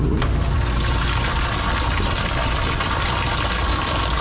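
Steady splash of cooling water pouring from the boat's hull discharge outlet into the water below, the outflow of the seawater system now fed by the AC Lifted pump.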